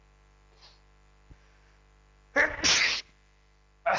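A man sneezing once, loud and sudden, about two and a half seconds in, over a faint steady mains hum.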